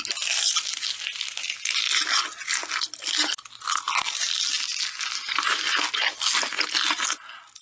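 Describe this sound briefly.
Close-miked eating of spicy ramen noodles with chopsticks: continuous wet chewing with sharp mouth clicks, and a few short slurps as mouthfuls of noodles are drawn in.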